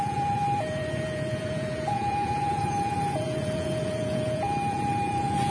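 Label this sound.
crossing alarm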